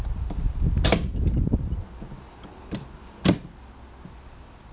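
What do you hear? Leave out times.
Scattered sharp metal knocks and clanks, about half a dozen, as a piece of scrap metal is handled and worked while someone tries to fold it, over a steady low rumble.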